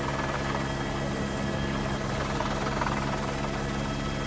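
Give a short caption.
Police helicopter's rotor and turbine engine running steadily, heard from inside the cabin as a constant loud drone with a steady whine.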